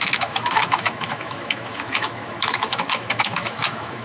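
Typing on a computer keyboard: quick key clicks in short runs, one starting just after the beginning and another a little past halfway, with single keystrokes between.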